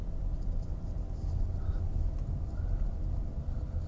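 Mercedes-Benz R129 500SL's 5.0-litre V8 running steadily while the car is driven slowly, with a low rumble of engine and road noise heard inside the cabin. The engine is running with its air filters removed.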